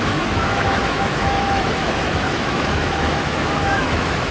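Steady rain falling on a wet paved yard and lawn: an even hiss of drops.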